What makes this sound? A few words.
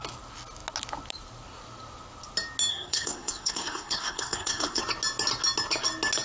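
spoon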